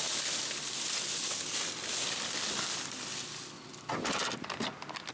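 Thin plastic shopping bags rustling and crinkling as they are handled and loaded into a car, with a few louder knocks and rustles about three and a half seconds in.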